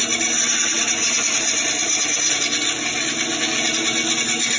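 Benchtop band saw running, its blade cutting a small wooden CO2-car blank along a curve, with short relief-cut sections breaking away as it goes. There is a steady motor hum under the cutting noise, and the sound turns brighter near the end.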